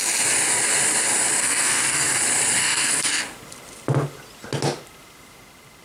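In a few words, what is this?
blow torch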